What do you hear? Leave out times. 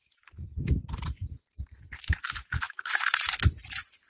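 Cats crunching and chewing small puffed snack balls, a dense, irregular run of crisp cracks and crunches.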